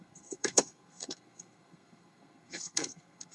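Paper flashcards being handled and shuffled: a few short clicks and rustles, the sharpest about half a second in and a pair more around two and a half seconds in.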